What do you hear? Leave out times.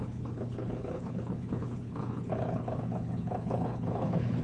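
Miele dishwasher's drain pump running with a steady low hum, pumping the water out.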